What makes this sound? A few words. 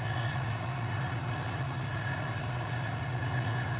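combine harvester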